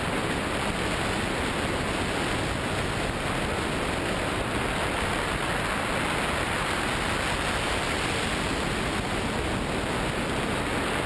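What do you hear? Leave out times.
Steady rush of wind over the microphone of a wing-mounted camera on a hang glider in flight, a constant loud hiss with no change in level.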